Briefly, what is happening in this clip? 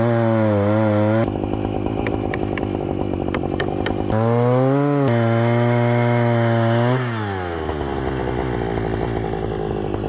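Two-stroke chainsaw in a chainsaw mill at full throttle, ripping lengthwise through a cedar log on the first skim cut. The engine note dips and recovers several times as the saw bogs in the wood.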